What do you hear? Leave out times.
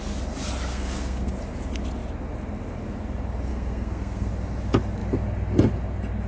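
Steady low background hum, broken late on by three sharp knocks in quick succession.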